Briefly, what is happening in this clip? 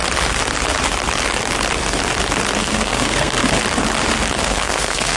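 Steady rain falling on hard ground and wet sand, an even hiss with no break.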